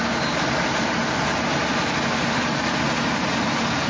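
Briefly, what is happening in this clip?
Combine harvester's diesel engine and threshing machinery running steadily as it cuts the crop, a continuous drone with a low hum that grows slightly fainter as the machine moves away.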